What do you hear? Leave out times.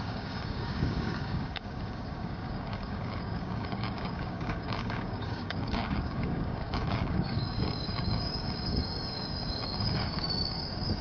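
Bicycle ride on a wet city street heard from a handlebar-mounted camera: steady rumble of tyres and wind, with knocks as the bike jolts over bumps.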